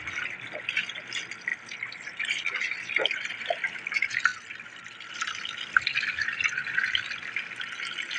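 Water from a hose running steadily over a hot air-conditioner compressor, with dripping and splashing. The compressor is being cooled after it overheated and its internal overload opened.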